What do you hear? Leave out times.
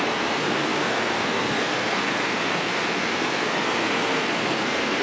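Water released from Kurobe Dam, a concrete gravity dam, rushing in a loud, steady, unbroken roar.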